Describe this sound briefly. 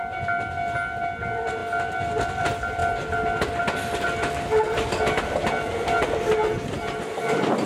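Japanese level-crossing warning bell ringing on and on in a rapid, even ding, while Tobu electric commuter trains run past with a rumble and the clatter of wheels over rail joints.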